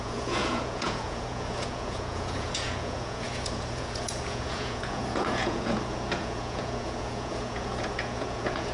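Scattered light metal clicks and knocks as sheet-steel drawer parts, a square and a locking welding clamp are handled and set against each other, the sharpest about half a second in and a few more clustered around the middle. A low steady hum sits underneath.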